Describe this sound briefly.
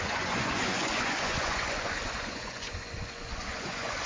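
Sea water surging up into and draining out of a hole in the shoreline lava rock, sloshing and gurgling.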